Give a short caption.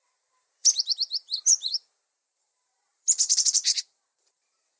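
Cinereous tit singing.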